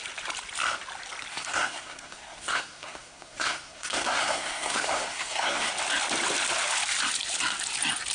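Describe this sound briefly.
Several small dogs playing at a shallow stream, splashing through the water and scrabbling over pebbles, with short yips now and then.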